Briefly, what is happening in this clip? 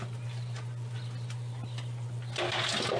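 A dog pushing and batting a capped plastic bottle filled with dry dog food across a concrete floor: hollow plastic knocks and scrapes with the kibble rattling inside.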